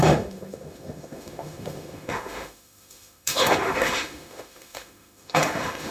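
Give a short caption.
Aluminium cooking pot and metal spoon clattering.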